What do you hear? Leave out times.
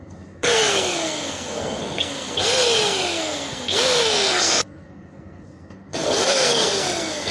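Electric balloon pump running in about seven short bursts with brief pauses between, inflating small latex balloons; within each burst its whine falls in pitch several times.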